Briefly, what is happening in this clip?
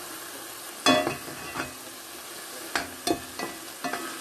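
Tomato stew with salmon pieces sizzling and bubbling in a metal pot, with a steady hiss. A metal spoon knocks and scrapes against the pot a dozen or so times at irregular intervals as the stew is stirred.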